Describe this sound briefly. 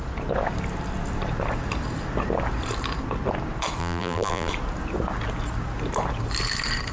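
Close-miked eating: crisp bites into air-fried Vienna sausages and chewing.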